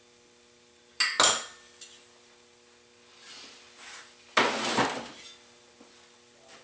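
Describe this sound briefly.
Metal hand tools and engine parts of a 1955 Zündapp R150S scooter engine clinking and knocking on a workbench as the engine is taken apart. Scattered sharp clicks throughout.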